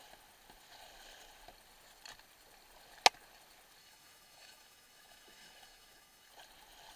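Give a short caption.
Fast-flowing creek water rushing around a whitewater kayak, with soft paddle-stroke splashes coming and going.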